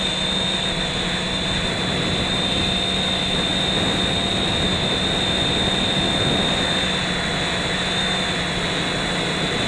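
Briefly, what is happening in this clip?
FPV quadcopter's brushless motors and propellers whining steadily, heard up close through a camera mounted on the drone, the pitch wavering slightly with the throttle.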